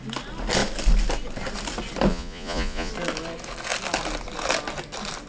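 Plastic shrink-wrap crinkling and tearing as it is stripped off a sealed Panini Flux basketball card hobby box, an uneven run of crackly rips and rustles that is loudest about half a second in.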